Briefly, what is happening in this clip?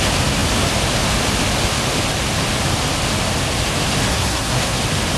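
Waterfall rushing steadily over rock ledges, a dense even wash of water noise.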